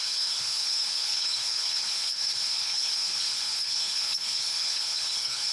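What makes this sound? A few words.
drill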